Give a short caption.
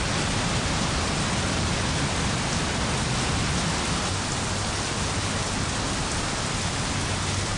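Heavy rain pouring down steadily: a dense, even hiss with a strong low end and no separate drops or events standing out.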